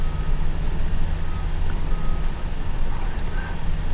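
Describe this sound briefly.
Open-air ambience.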